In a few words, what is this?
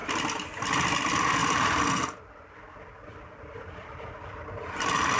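sewing machine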